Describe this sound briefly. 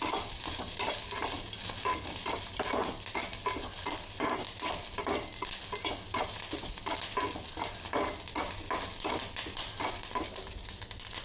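Green chillies sizzling as they fry in oil in a metal kadai, with a steel spatula scraping and clicking against the pan as they are stirred.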